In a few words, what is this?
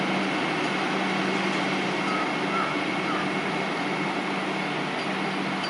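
train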